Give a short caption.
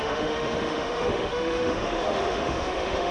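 Super73 R electric bike riding along a concrete-slab path: the hub motor gives a steady whine over the rumble of tyres and wind on the microphone.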